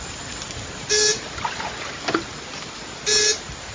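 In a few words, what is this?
electrofishing rig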